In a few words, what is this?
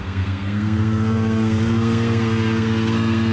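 snowmobile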